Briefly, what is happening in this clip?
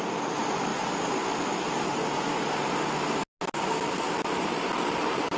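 Steady noise of aircraft engines running.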